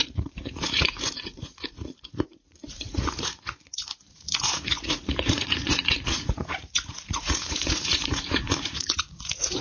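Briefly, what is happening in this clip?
Close-miked crunching, biting and chewing of crispy sauce-glazed Korean fried chicken, a dense run of crackles with a few short pauses.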